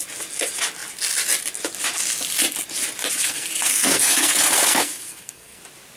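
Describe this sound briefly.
A small shipping package being opened and handled by hand: irregular crinkling, rustling and tearing of the packaging.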